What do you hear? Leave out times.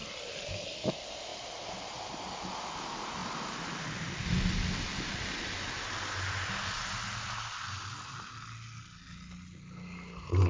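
Coca-Cola poured from a plastic bottle over ice in a glass jar: a couple of sharp clicks as the pour starts.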